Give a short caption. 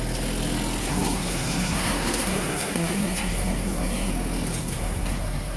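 A motor vehicle's engine running close by.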